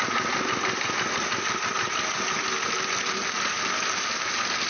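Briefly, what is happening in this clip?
Plastic-recycling grinder and washer running steadily, belt-driven by a small stationary engine, with a constant whine over the machine noise.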